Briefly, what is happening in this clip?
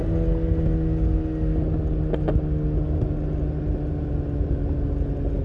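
BMW S1000R inline-four engine through an Akrapovic full exhaust, heard on board while riding at fairly steady revs that sag and pick up a little.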